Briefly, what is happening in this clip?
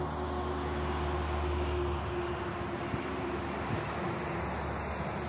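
An engine running with a steady low hum.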